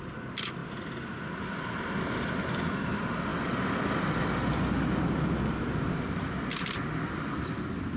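Train of old-type passenger coaches running past on the Chichibu Railway main line, its rumble swelling to a peak about four and a half seconds in and then easing. A camera shutter clicks once near the start and fires a quick burst about six and a half seconds in.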